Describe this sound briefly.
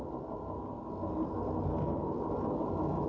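The velicon, a magnet-and-coil instrument, giving an amplified low buzzing drone as spherical magnets are moved by hand over its plate. The sound sits below about a kilohertz and grows steadily louder.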